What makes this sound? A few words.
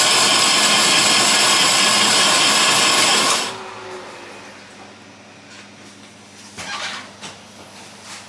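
ice shaver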